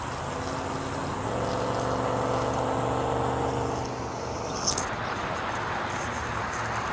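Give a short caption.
Outdoor lakeside ambience.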